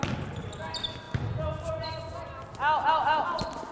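A volleyball being played in a rally: three sharp hits spread over about three seconds as players pass and set it, with a brief call from a player in between.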